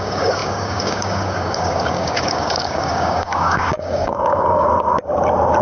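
Steady rush of flowing river water. From about three and a half seconds in, a run of sharp knocks and bumps breaks into it several times.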